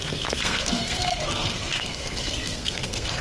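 Water from a hose pipe pouring and splashing onto a plastic toy dump truck, with a short distant call near the middle.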